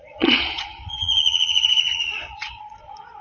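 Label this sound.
whistle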